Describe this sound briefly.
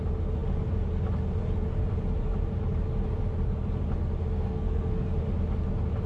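Semi truck's engine running steadily while driving, a constant low drone with a steady hum, mixed with road noise.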